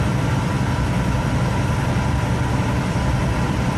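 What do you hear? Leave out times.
A Class 166 diesel multiple unit running along, heard from inside the carriage: the underfloor diesel engine drones steadily over the rumble of the wheels on the rails.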